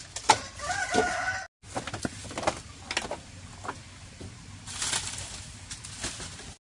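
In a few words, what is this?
chicken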